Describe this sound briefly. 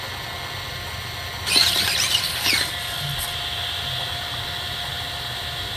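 Sony Aibo ERS-111 robot dog's joint motors and gears whirring in short, high-pitched, squeaky bursts as it moves.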